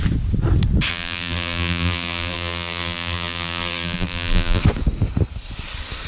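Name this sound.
hose spray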